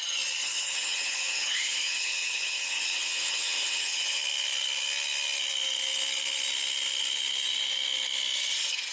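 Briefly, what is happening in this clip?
Sturm AG9020CL battery-powered angle grinder, running off a 12-volt battery, cutting through brick with a diamond disc: a steady high grinding whine that wavers as the disc is pressed into the brick.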